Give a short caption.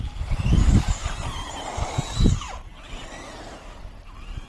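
Radio-controlled cars driving on asphalt, their motors whining up and down in pitch as they speed up and slow, in two spells, over a steady low rumble.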